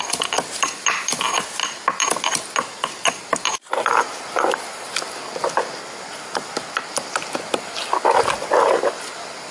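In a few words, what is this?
mortar and pestle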